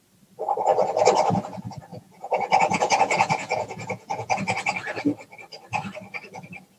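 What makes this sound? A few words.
drawing strokes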